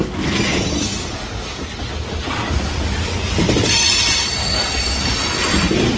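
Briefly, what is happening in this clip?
Loaded coal train's freight cars rolling past close by: a steady rumble and clatter of steel wheels on rail.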